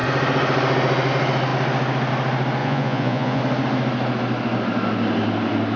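Class 55 Deltic diesel locomotive, with its Napier Deltic two-stroke engines, working as it pulls a train out past the platform: a steady, fast-pulsing engine drone. The note shifts and eases slightly about halfway through as the locomotive draws away and its coaches follow.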